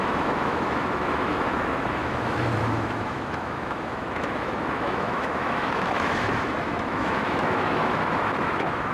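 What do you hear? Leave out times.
Steady road-vehicle noise from engines and passing traffic.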